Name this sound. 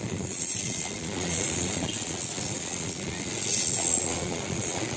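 train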